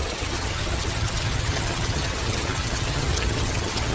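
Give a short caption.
Steady heavy rain falling and pattering on surfaces.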